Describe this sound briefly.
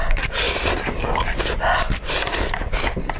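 Close-miked eating mouth sounds: chewing, with a run of short hissy breaths and sucking sounds and small sharp clicks.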